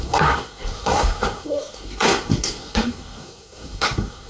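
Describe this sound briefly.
Kitchen knife chopping spring onions on a plastic cutting board.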